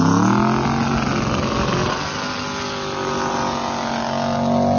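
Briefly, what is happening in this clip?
Drag car engine revving hard and accelerating.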